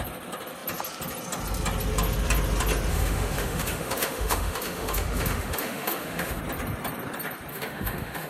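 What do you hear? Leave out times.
Gasoline engine of a 1969 International Loadstar 1600 grain truck running at a steady idle while the dump box is let down.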